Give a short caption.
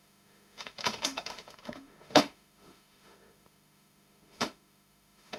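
Wooden lids and trays of a cantilever sewing box knocking and clattering as they are handled, in short clusters of clicks.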